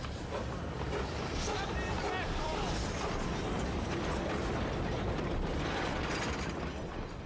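Narrow-gauge light railway train rolling past, its wagons clattering and rattling steadily over the track, with men's voices faintly in the background.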